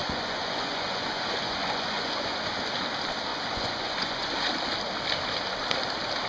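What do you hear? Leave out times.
Shallow river rapids rushing: a steady wash of moving water.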